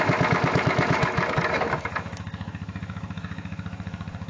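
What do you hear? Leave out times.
Small wooden boat's engine running steadily under way with a rapid, even pulsing beat.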